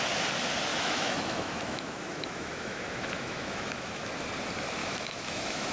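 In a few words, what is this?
stream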